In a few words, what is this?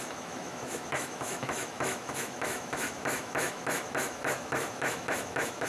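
coloured pencil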